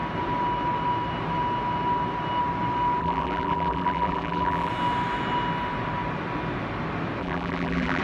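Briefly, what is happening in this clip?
Steady vehicle and traffic rumble.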